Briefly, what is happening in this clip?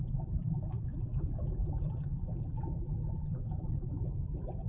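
Underwater ambience: a loud, muffled low rumble of water with scattered small clicks and bubbling.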